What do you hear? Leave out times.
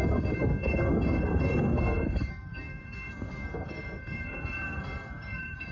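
Railroad crossing warning bell ringing steadily with fast repeated strikes as the flashers run and the gates are down, over heavy wind rumble on the microphone that swells in gusts.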